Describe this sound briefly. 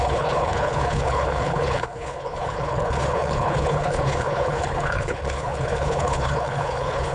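Steady rush of wind over the camera microphone and the hum of road-bike tyres on asphalt at group-ride speed.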